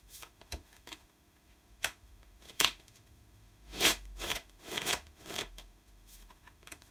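Lenormand cards being handled and laid down on a table: a few separate soft flicks and slaps, then a quick run of several more about halfway through.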